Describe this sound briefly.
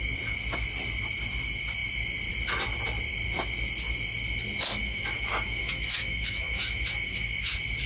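Crickets chirring steadily, with scattered short metallic clicks and clinks from hand tools and parts handled at a truck's front wheel hub.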